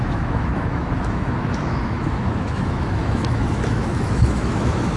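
Road traffic on a city street: a steady, noisy rumble of cars, with a single knock about four seconds in.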